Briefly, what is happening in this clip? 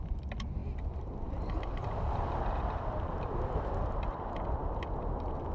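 Airflow of a hang glider in flight buffeting the frame-mounted camera's microphone: a loud, dense low rumble of wind noise with a faint tone that slowly wavers up and down.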